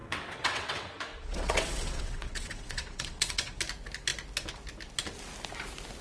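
The echo of a heavy steel cell door slam fades out at the start. Then a computer keyboard is typed on in irregular runs of key clicks.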